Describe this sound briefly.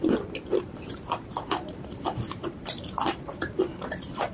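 Baked clay pieces (Punjab ki mitti) being bitten and chewed close to the microphone: a run of sharp, irregular crunches.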